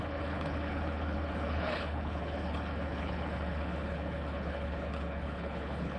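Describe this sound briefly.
A steady low rumble with a constant hum on one pitch, unchanging throughout, like a running engine or machine.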